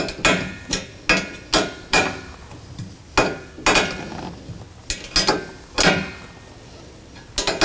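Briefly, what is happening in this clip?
Small hand ratchet clicking in quick uneven runs as bolts on a steel rack bracket are tightened.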